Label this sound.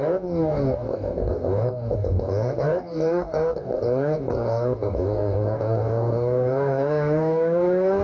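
race car engine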